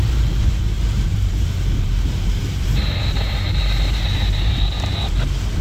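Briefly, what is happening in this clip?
Car driving on a rain-soaked road in a storm, heard from inside the cabin: a steady low rumble of road and engine noise under a hiss of rain and spray.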